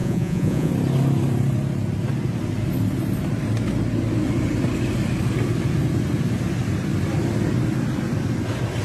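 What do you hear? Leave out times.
Steady low engine hum that holds an even pitch throughout.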